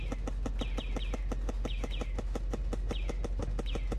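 Airsoft rifle firing a long full-auto burst from a box magazine, about eight shots a second, with short falling chirps now and then. A Humvee's engine hums low and steady underneath.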